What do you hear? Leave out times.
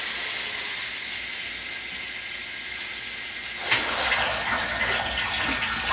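Water gushing from a hose into a plastic drum, driven by a stainless centrifugal pump on a variable-frequency drive.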